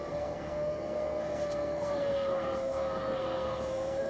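Upholstery-cleaning vacuum running with a steady whine, its hand nozzle sucking along the fabric of a car door panel.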